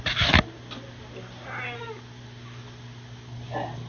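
Domestic cat meowing, with a short call about two seconds in and another near the end. A sharp, loud knock close to the microphone comes about half a second in.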